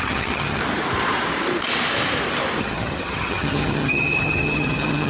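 Ice hockey game sounds: skates scraping and rumbling on the ice, with a sharp crack of a stick or puck about one and a half seconds in. About four seconds in, a referee's whistle blows once, briefly.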